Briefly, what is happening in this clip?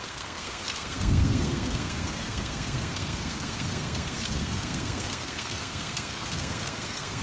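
Steady rain falling, with scattered ticks of drops.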